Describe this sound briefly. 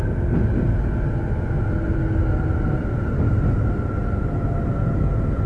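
E531-series electric train running, heard inside a motor car: the rumble of wheels on rail with the whine of the traction motors and inverter falling steadily in pitch as the train slows toward a station.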